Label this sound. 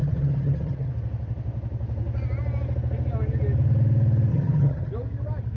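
UTV engine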